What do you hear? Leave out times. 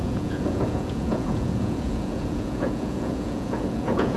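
Passenger train running, heard from inside the carriage: a steady low rumble of wheels on rails with irregular clicks and rattles.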